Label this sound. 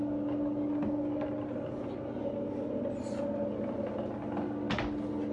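winch motor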